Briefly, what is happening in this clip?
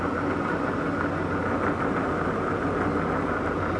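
Supermax G-2238 engine lathe running with no cut: the spindle and headstock gearing make a steady mechanical hum and gear whine.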